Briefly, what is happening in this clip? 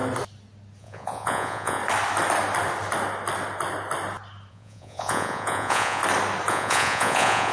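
Table tennis ball clicking off the rackets and the table in quick rallies: three runs of rapid sharp knocks, each broken off by a short pause.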